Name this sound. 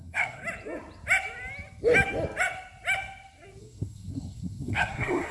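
dog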